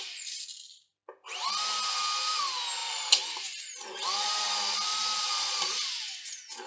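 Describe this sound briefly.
Corded electric drill drilling into a 2 mm iron plate, running in four bursts with short pauses.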